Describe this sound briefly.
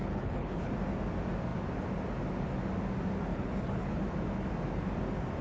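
Passenger ferry New Taima under way: a steady low rumble from the ship's engines with a broad, even rushing noise over it.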